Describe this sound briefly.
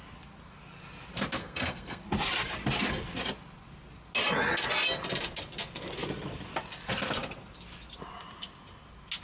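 A few scattered clicks and knocks of tools and fittings being handled.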